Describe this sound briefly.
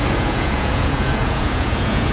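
Steady city street traffic noise: a continuous low rumble of passing road vehicles.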